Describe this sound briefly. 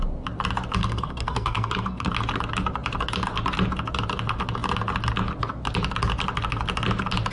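Typing on a full-tuned Marspro MK3 mechanical keyboard with Krytox-lubed Cherry MX Speed Silver linear switches.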